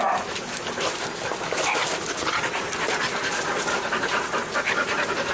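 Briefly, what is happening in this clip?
Several dogs panting close by, with scattered short ticks and scuffs.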